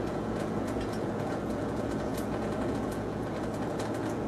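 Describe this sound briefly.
Thin stream of water from a kitchen faucet running into a stainless steel sink, a steady splashing hiss with many small ticks and drips scattered through it. A steady low hum sits underneath.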